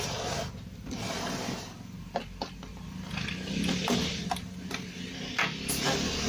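Handling noise of a CRT television being turned around on a wooden workbench and its cables pulled: scraping, then a string of knocks and clicks, the loudest about four seconds in, over a steady low hum.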